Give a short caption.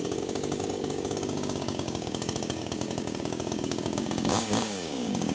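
New Newwest 788 58cc two-stroke chainsaw starting on the pull and running.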